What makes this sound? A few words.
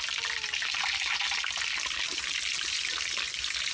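frying fish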